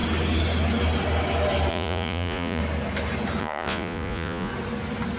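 A single sharp metallic clink about two-thirds through, as metal parts of a radiator fan clutch being taken apart knock together, over a steady low hum.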